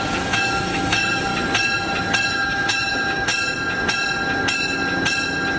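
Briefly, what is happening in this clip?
Diesel locomotive heard from its cab: the engine bell rings with steady, rapid strikes while the locomotive moves.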